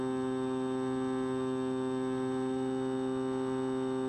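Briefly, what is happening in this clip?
Onboard sound of an X-8 flying wing's electric pusher motor and propeller running at steady cruise throttle: a loud, even buzz that holds one pitch throughout.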